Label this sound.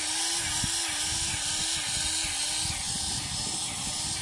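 grease gun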